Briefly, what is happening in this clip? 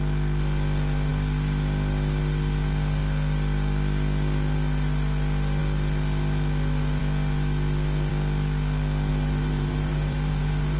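Steady mains hum and buzz on the audio feed: a low hum with a stack of higher buzzing overtones and a faint hiss above.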